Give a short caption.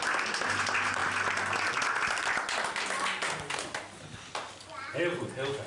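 Audience applauding.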